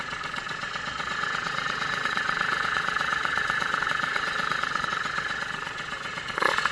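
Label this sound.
moped engine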